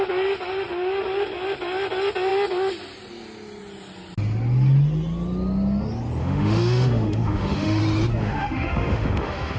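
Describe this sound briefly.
Drift cars sliding through a corner, their engines revving up and down over and over with tyre squeal.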